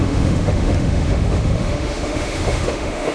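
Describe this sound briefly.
Electric train of the 189 series running on the rails.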